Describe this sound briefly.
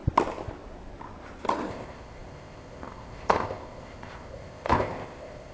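Tennis rally.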